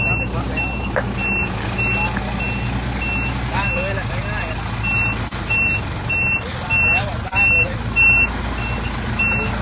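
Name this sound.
reversing alarm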